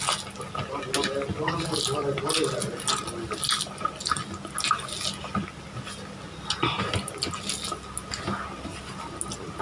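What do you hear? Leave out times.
Soft close-up chewing and mouth clicks of someone eating rice and small arbi (taro) curry by hand. Short wet clicks and smacks come irregularly throughout.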